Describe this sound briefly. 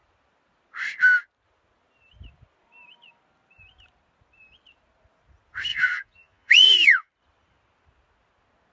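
Shepherd's whistled commands to a working sheepdog.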